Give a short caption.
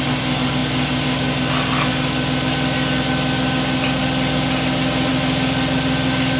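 A steady mechanical hum with several steady tones.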